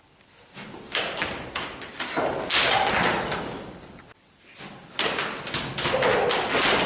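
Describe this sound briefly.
Thumps and slaps of a close-quarters martial-arts exchange: feet stamping and bodies striking each other and hitting the floor, in three or four bursts of sharp knocks with short pauses between them.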